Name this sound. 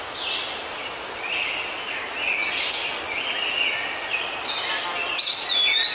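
bird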